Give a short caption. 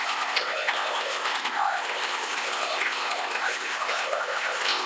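Spectators shouting and cheering.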